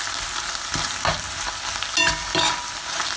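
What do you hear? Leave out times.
Canned tuna and chopped red onion frying in a stainless steel pan, sizzling, while a utensil stirs and scrapes against the metal with frequent clicks and knocks.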